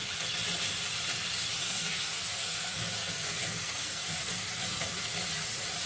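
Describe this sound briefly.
Bell pepper and eggplant pieces topped with minced fish frying in oil in an uncovered pan, sizzling steadily.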